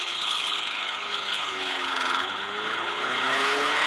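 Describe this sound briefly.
VW race car's engine heard from on board.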